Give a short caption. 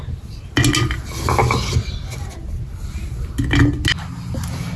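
Food-preparation handling sounds: a knife cutting a yellow bell pepper on a wooden chopping board, with scattered sharp knocks and clicks of kitchenware being handled.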